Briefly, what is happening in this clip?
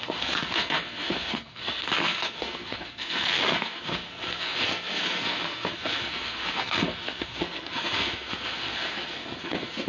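Plastic packaging crinkling and rustling as it is handled and unwrapped.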